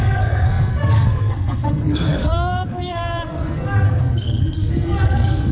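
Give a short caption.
Basketballs bouncing on a hardwood gym floor during play, with repeated short thuds throughout in a large, echoing hall. Voices of players and spectators run alongside.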